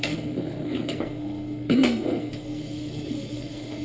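Metal spatula clicking and scraping on a hibachi griddle as noodles and vegetables are tossed, with a louder knock about two seconds in, over a steady low hum.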